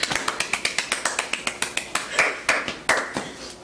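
Hands clapping quickly, about six to eight sharp claps a second, stopping about three and a half seconds in.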